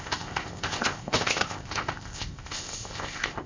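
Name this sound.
paper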